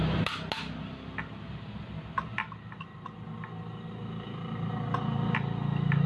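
A freshly rewound electric fan motor running on test, giving a steady electrical hum that grows louder near the end. Two sharp knocks come a little under half a second in, with scattered light clicks after as the motor is handled.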